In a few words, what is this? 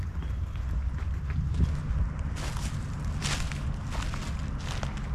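footsteps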